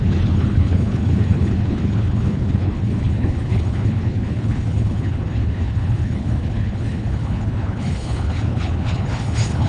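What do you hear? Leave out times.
CSX freight train passing close by.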